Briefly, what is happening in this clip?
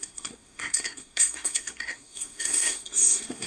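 Metal fork and spoon clicking and scraping against a small glass bowl as mulberries are stirred.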